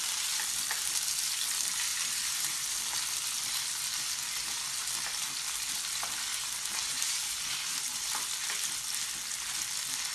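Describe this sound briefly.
Marinated boneless chicken pieces sizzling steadily as they shallow-fry in oil in a frying pan.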